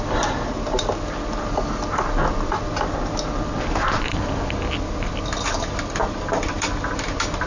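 Scattered small plastic clicks and taps of LEGO Technic parts being handled: the crane's hook and a small barrel load are fitted together, with one sharper click about halfway through and more frequent clicks near the end as the crane's winch handle is taken hold of.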